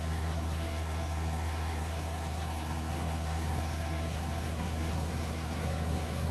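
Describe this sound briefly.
Timberking 2000 band sawmill running steadily under load, a deep even engine hum, as its band blade saws lengthwise through a large spalted ash cant.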